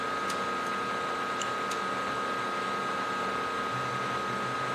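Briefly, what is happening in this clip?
Milling machine spindle running steadily with a high whine while an end mill cuts into a metal block.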